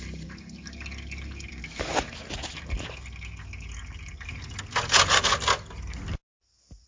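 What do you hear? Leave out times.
Engine oil draining into an aluminium foil pan: a thin stream trickles and drips, with clicks and handling noise.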